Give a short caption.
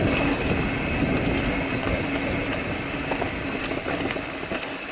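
Mountain bike rolling down a dirt and gravel trail: tyre noise on the ground with scattered sharp clicks and rattles over bumps.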